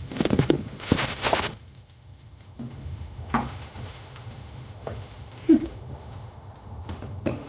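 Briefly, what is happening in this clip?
Egg fried rice sizzling and being stirred with a metal spatula in a pan.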